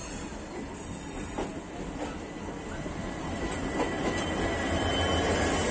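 Electric passenger train running over the rails, with wheel and rail clatter and a faint high whine, as a diesel locomotive passes close by on the next track. The noise grows louder from about three and a half seconds in as the locomotive comes alongside.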